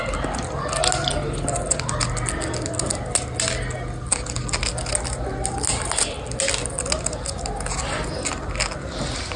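Rose-ringed parakeet biting and crunching at a hard biscuit held in its foot: faint, irregular sharp clicks of beak on biscuit, the loudest about half a second in and about five and a half seconds in.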